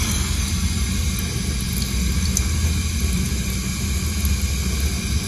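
Toto Drake II toilet tank slowly refilling after a flush: a faint, steady hiss and trickle of water through the fill valve and the black bowl-refill tube. The flow is weak because the fill valve is partly blocked by debris from a disintegrated washer in the shutoff valve.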